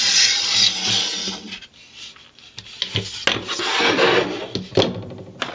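Wooden dowel rod scraping and rubbing against the wooden frame of a homemade rag-rug loom as it is handled, then a few sharp wooden knocks and clicks.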